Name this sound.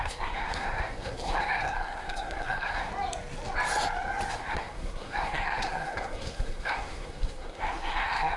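chicken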